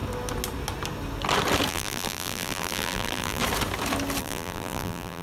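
Plastic bag of cocopeat crinkling as it is handled and tipped, with loose coir rustling into a glass tank. A few light ticks come first, then a burst of rustling about a second in that lasts about two seconds and fades.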